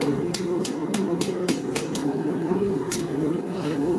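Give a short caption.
Hand hammer striking red-hot 1/8-inch mild steel flat bar on an anvil, rolling a rose petal up tight: sharp metallic strikes in quick runs.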